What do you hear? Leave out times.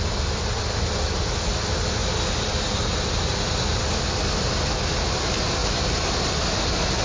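New Holland TX66 combine harvester running at working speed while unloading corn: a steady, loud engine drone with a low hum.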